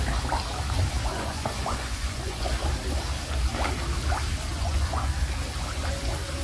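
Koi carp splashing and slurping at the pond surface as they crowd a hand held in the water: a scattered run of small wet smacks and splashes over a steady water trickle.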